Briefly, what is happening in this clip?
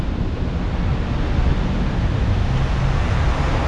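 Car driving on a city road.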